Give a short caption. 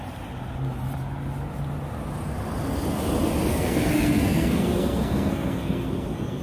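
Road traffic on a city street.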